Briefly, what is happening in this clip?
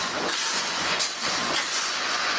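Automatic wire-mesh welding machine running: its row of welding heads fires in a rapid series of sharp clacks as the cross wires are welded.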